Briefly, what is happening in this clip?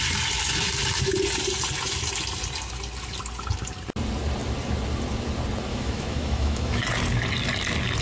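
Water poured off chopped peppers and onions into a colander in the sink.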